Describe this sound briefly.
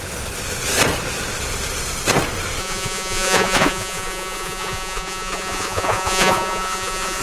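A handheld roman candle firing its stars one after another.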